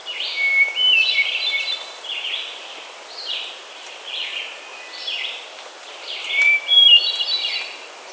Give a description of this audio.
Hermit thrush evening songs. Zoom H2n with EQ and levels postprocessing.